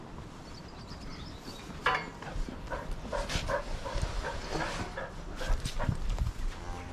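A dog barking: one sharp bark about two seconds in, then a run of short barks over the next few seconds.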